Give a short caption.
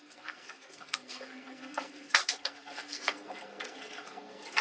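Irregular clicks, knocks and rustling from thick wallpaper being handled, hung and pressed flat onto a wall by hand.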